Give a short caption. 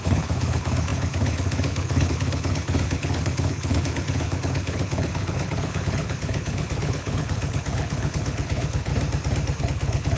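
1988 Honda CMX250 Rebel's 234 cc parallel-twin engine running steadily with the bike on a stand, driving its rear wheel as a winch for a tow rope.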